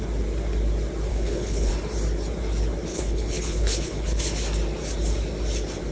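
Cotton yarn and a tapestry needle being drawn through crocheted stitches: soft, irregular scratchy rubbing, over a steady low hum.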